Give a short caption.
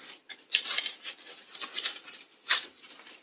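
Handling noises as packaging and crystals are sorted.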